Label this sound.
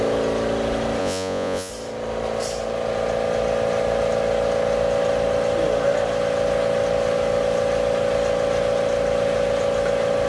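machine hum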